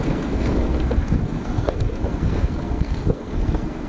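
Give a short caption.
Wind buffeting a bike-mounted action camera's microphone while riding at speed on a road.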